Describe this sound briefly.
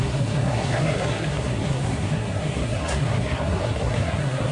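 A heavy container truck's engine running steadily with a low rumble, with indistinct voices of people talking in the background.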